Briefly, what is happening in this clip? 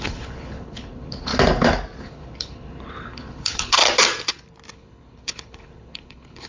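Protective plastic film being peeled off and crinkled, in several short bursts.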